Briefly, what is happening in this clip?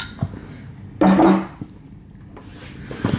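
A ceramic cereal bowl and a metal spoon being handled: scraping, clinking and clattering.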